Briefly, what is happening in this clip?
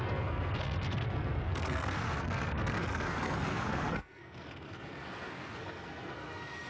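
Artillery barrage.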